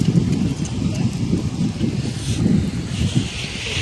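Hoofbeats of a horse on soft arena dirt as it goes from a trot into a canter, growing fainter as it moves away.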